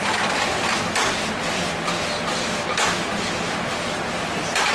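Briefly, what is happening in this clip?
Chopped onions, bell peppers and mushrooms sizzling steadily in hot olive oil in a pot, with a few short bursts of clattering and scraping.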